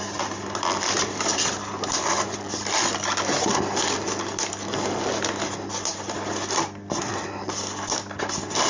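Polystyrene foam packing being pried and rubbed by hand, giving irregular squeaky scrapes, crackles and clicks as the charger and battery are worked loose.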